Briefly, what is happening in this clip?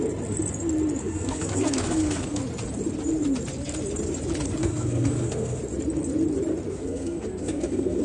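A flock of racing pigeons cooing, many birds at once in a continuous, overlapping warble, with a brief sharper noise standing out now and then.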